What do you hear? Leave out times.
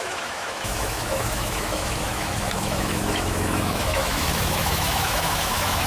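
Water trickling steadily along a shallow, winding artificial channel.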